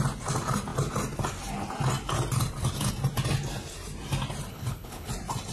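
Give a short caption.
Kitchen knife filleting a whole cold-smoked trout on a wooden cutting board: irregular clicks and scrapes of the blade, with a few louder knocks.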